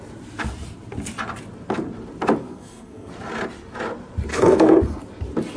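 Hard plastic clacking and scraping as a toddler's hand works the doors and shape pieces of a plastic playpen activity panel: a string of short knocks, about seven, with a longer, louder clatter after about four and a half seconds.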